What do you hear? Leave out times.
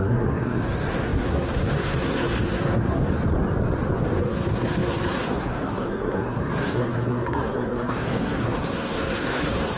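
Cornflakes being crushed and rubbed between the hands in a stainless-steel bowl: a continuous crunching that comes and goes with the handfuls, over a low rumble.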